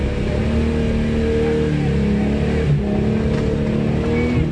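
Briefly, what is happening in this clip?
Off-road vehicle's engine revving under load on a steep dirt climb.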